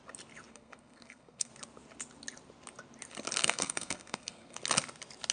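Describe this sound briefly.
Close-up crunching and chewing of a crisp yellow macaron, its shell crackling under the bites.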